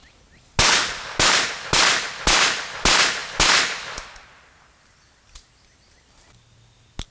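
Webley & Scott Mark IV top-break revolver in .38 S&W fired six times in quick succession, about two shots a second, each shot trailing off briefly. Near the end, two sharp clicks.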